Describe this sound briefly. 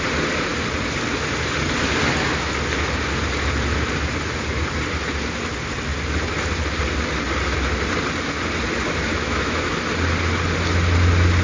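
Steady rain falling outdoors.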